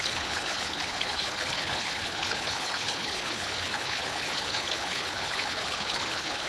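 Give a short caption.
Light rain falling: a steady, even hiss of water with fine patter of drops.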